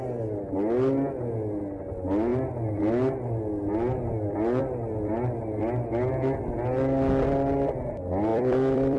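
Genuine Roughhouse 50 scooter's small two-stroke engine revving up and down over and over, the throttle blipped about once a second, with one longer held rev near the end, as the rider works the throttle to lift and hold the front wheel in a wheelie.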